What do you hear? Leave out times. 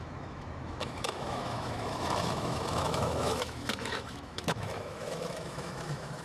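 Skateboard wheels rolling over pavement, with repeated sharp clacks of the board popping, landing and hitting the ground.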